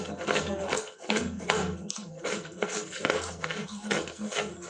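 Knife chopping vegetables on a cutting board: a quick, uneven run of knocks, over a low pitched sound.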